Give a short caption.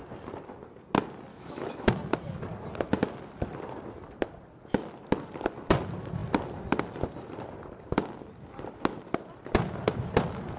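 Fireworks display.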